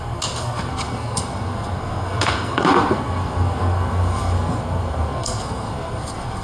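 Light clicks and knocks of a plastic oil filter housing cap and cartridge being handled, with a louder double clack about two and a half seconds in, over a steady low hum.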